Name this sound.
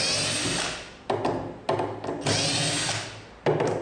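power drill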